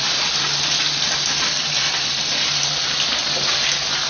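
Shower spray running steadily, rinsing shampoo off a dog's wet coat and onto a tiled shower floor: an even hiss of water, with a faint steady low hum underneath.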